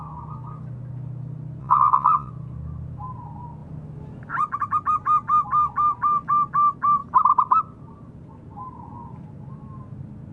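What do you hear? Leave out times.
Zebra dove (perkutut) cooing.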